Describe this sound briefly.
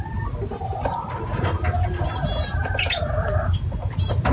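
Lovebirds chirping.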